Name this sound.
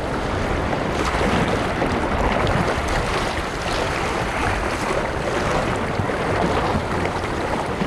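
waves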